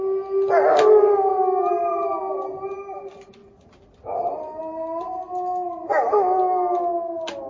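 Wolves howling together: long, mournful held notes from at least two overlapping voices, sliding slowly down in pitch, in two bouts with a short break about halfway.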